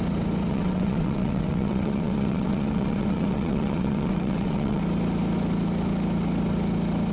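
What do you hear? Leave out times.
Honda four-wheel-drive garden tractor's engine running steadily under load, powering a front-mounted snowblower that throws snow out of its chute.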